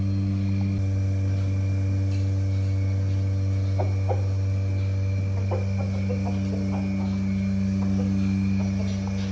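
A steady low electric hum from running machinery, with a few faint short clicks and knocks through the middle.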